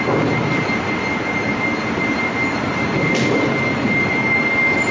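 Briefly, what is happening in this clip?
Sweet corn husking line running: steady mechanical noise from the conveyor belts and husking rollers, with a constant high-pitched whine.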